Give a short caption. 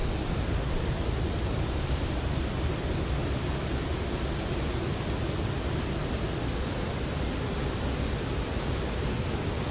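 Steady rushing of fast-flowing water with a deep low rumble.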